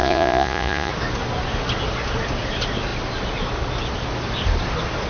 坂里村, Beigan Township - Chicken sounds
Chicken sounds
Zoom H6+Rode NT4
馬祖列島 (Lienchiang), 福建省, Mainland - Taiwan Border, 15 October 2014